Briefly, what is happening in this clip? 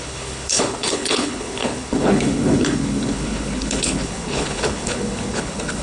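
Small metal model-engine parts clicking and clinking as they are handled and fitted together by hand, in scattered light taps.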